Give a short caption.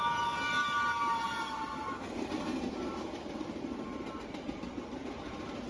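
A vintage New York City subway train's horn sounding as the train passes.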